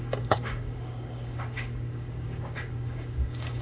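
A steady low hum with a handful of light clicks and taps, and one dull thump a little past three seconds in, as small parts and tools are handled on a workbench.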